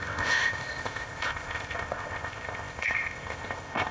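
Eggs being cracked with a knife into a saucepan of hot melted butter: sharp taps on the shell right at the start and twice near the end, over a steady low sizzle from the pan.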